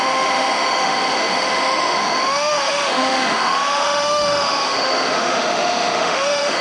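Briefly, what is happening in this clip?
Milwaukee M18 Fuel cordless chainsaw running under load as its chain cuts deep through a thick log: a steady electric motor whine whose pitch dips and wavers as the cut bogs it down.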